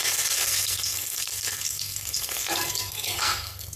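Bay leaves sizzling in hot oil in a metal karahi. The sizzle starts loud as they hit the oil and fades gradually, with a brief burst of stirring about three seconds in.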